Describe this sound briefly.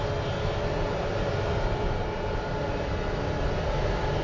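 Doosan DX225LCA crawler excavator working: its diesel engine runs steadily under load with a steady whine over a deep rumble as it digs and swings loads of soil to a dump truck.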